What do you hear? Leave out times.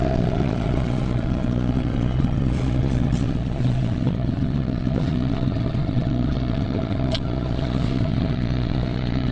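Small outboard motor on an inflatable skiff running steadily at low speed, an even low drone.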